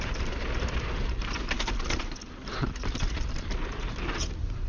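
A 170 mm enduro mountain bike clattering down rough singletrack, with dense, rapid clicks and knocks from the bike over a steady wind rumble on the GoPro microphone.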